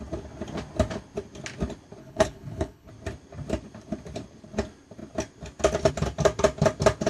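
Light clicking and tapping of small metal tools and hardware being handled, with a quick run of clicks about six seconds in.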